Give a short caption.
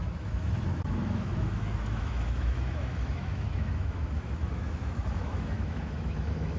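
Street noise outdoors: a loud, steady low rumble, like traffic or wind on the microphone, with faint voices in the background.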